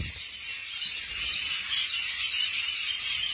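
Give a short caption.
A flock of green-cheeked conures calling continuously: many shrill, high-pitched squeals and chatters overlapping at a steady level.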